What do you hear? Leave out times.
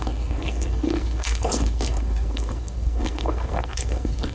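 A person eating close to the microphone: noodles slurped in, fried chicken bitten into and chewed, with irregular wet chewing and crunches.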